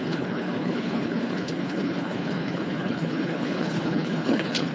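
Steady engine and tyre noise heard inside the cabin of a four-wheel drive driving along a dirt fire-break track, with a few light clicks near the end.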